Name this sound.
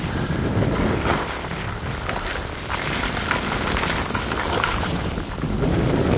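wind noise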